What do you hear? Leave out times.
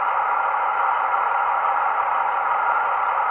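A Bachmann model Class 158 DMU's DCC sound decoder plays a diesel engine idling through the model's small speaker, thin and with no deep bass.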